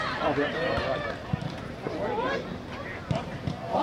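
Players' distant shouts on an open football pitch, with two sharp thuds of a football being kicked: one about one and a half seconds in, and a harder strike just over three seconds in as the shot is taken.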